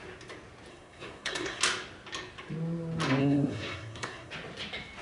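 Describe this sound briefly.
Irregular metal clinks, knocks and scrapes as a Harley-Davidson touring bike's chrome muffler is slid onto its mount and the mounting hardware is worked by hand.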